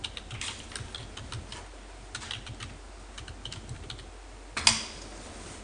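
Scattered light clicks of typing on a computer keyboard, over a steady low hum.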